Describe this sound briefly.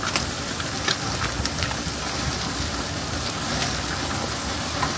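Chicken skewers sizzling on a yakitori grill with the steady rush of the grill's fire, and occasional light clicks as skewers are turned.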